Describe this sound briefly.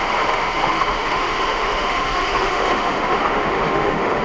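Automatic car wash heard from inside the car: brushes and water spray washing over the windshield and body, a loud steady rushing noise over the low hum of the wash machinery.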